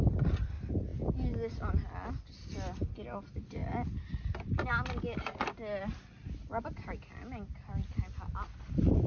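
Indistinct talking through most of the stretch, with low rumbles near the start and again about eight and a half seconds in.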